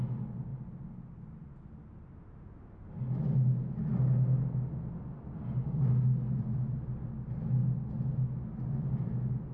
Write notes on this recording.
traffic noise under the bridge, borderline: september 24, 2011